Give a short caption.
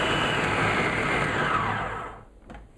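Bosch food processor chopping tomatoes, garlic and cucumber.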